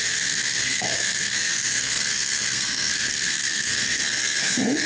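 Remote-control toy cockroach running, its small electric motor giving a steady high-pitched whir as it crawls along the floor.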